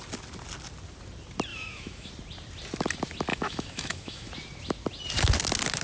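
Alexandrine parakeets at a tree-hollow nest: a short call about two seconds in and a run of light sharp ticks, then a loud flurry of wingbeats lasting under a second as one flies in, a little past halfway.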